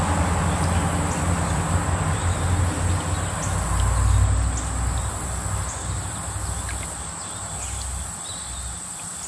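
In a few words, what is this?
wind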